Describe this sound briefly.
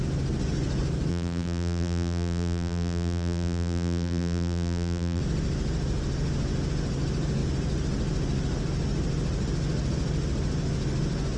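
Helicopter in flight: steady, loud engine and rotor noise with a strong low hum that holds level.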